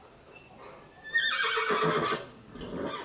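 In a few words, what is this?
horse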